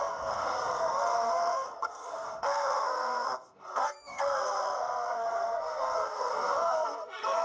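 Several squeezable rubber screaming-chicken toys squawking together: long, drawn-out, overlapping shrieks that break off briefly about two seconds in and again about four seconds in.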